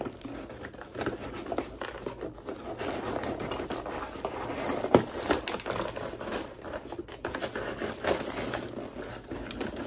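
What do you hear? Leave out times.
Clear plastic bag crinkling and crackling as it is handled and pulled at around a box.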